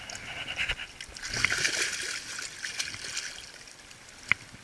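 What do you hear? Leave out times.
Water splashing and sloshing in a landing net as a fish, which the angler takes for a grilse (young salmon), is handled and unhooked in the water.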